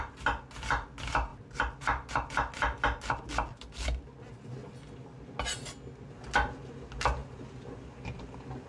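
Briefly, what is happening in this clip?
Kitchen knife slicing garlic cloves on a wooden cutting board.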